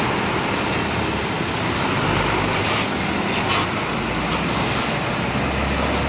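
Diesel engine of an economy-class intercity coach pulling away slowly, close by, with a steady drone and tyre noise on wet pavement; the engine note grows stronger near the end.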